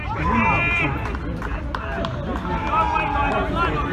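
Shouts and calls from players and spectators at a football match, several voices overlapping, loudest in the first second and again about three seconds in.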